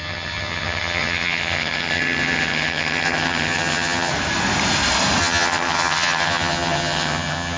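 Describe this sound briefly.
Boeing 757 jet engines (Rolls-Royce RB211s) at take-off power as the airliner rolls, lifts off and climbs away. A high fan whine slides down in pitch as it passes.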